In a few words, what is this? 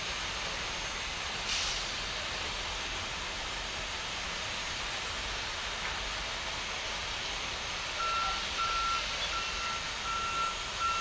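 cargo loader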